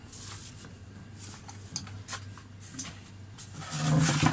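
Handling and rustling noise from a phone being carried while it records, with scattered clicks over a steady low hum. A louder muffled burst comes about three and a half seconds in.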